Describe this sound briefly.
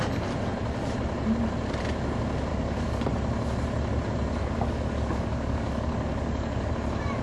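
Caterpillar C13 ACERT diesel engine of a 2009 NABI 40-SFW transit bus, heard from the rear seat inside the bus. It runs at a steady low hum with a few clicks and rattles.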